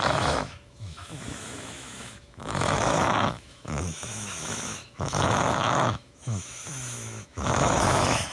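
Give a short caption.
A sick young girl snoring in her sleep.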